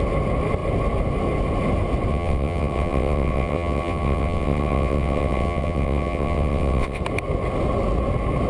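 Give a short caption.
Steady rush of wind and road noise on a handlebar-mounted camera on a moving bicycle.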